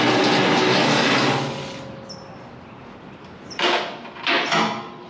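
Aerosol wasp spray can hissing in one long spray that fades out about one and a half seconds in, followed by a few sharp metal clanks near the end.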